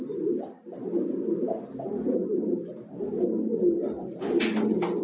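Domestic pigeons cooing continuously, several low throaty coos overlapping. A few brief sharper sounds come about four and a half seconds in.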